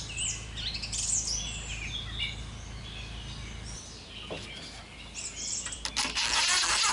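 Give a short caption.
Small birds chirping and calling outdoors.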